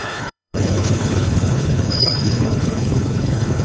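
Steady outdoor background noise with a dense low rumble, after a brief dropout to silence; about two seconds in, a single short high-pitched note.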